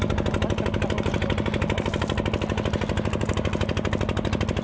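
Small boat engine running steadily at low revs, a fast, even putter.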